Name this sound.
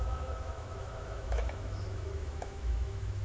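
computer mouse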